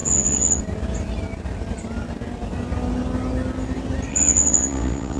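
A bird gives two short, high, thin whistled calls about four seconds apart, over a faint low hum.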